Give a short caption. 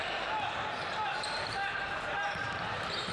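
Live gym sound of a basketball game: steady indistinct chatter from players and spectators, a basketball dribbling on the hardwood court, and short high squeaks scattered throughout, typical of sneakers on the court.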